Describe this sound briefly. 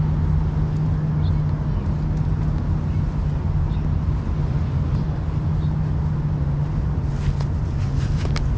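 Steady low hum of a motor vehicle's engine running, constant in pitch and level.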